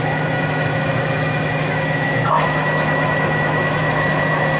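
Stepper motors of a home-built CNC router driving its ball-screw axes, giving a steady hum and whine made of several held tones as the gantry traverses. A brief falling chirp about two seconds in.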